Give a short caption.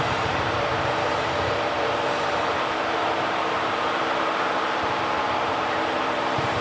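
Ambience of an indoor football hall: a constant rushing noise with a steady hum, and distant voices of players and spectators.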